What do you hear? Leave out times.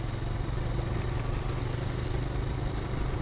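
Motorcycle engine running under way with road and wind noise.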